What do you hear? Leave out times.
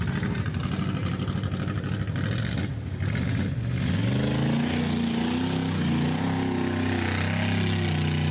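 Off-road vehicle engine revving hard, its pitch climbing and falling repeatedly. The sound breaks off abruptly a few times and picks up again.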